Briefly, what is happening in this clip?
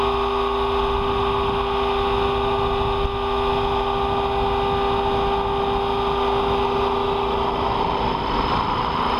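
Radio-controlled helicopter (T-Rex 600 mechanics in a Bell 222 scale fuselage) spooling up on the ground.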